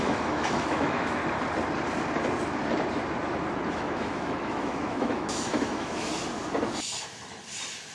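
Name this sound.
train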